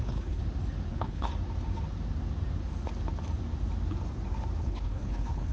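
Light scattered clicks and taps from a plastic pill bottle being handled against an apple branch and its leaves, over a steady low rumble.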